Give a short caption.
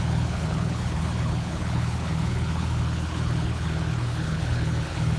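Cessna O-2A Skymaster's twin Continental IO-360 piston engines, one pulling at the nose and one pushing at the tail, heard from inside the cabin in cruise flight. Steady deep drone with a regular pulsing throb, over cabin air noise.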